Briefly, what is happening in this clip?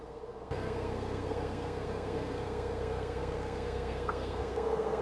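Narrowboat engine running steadily under way.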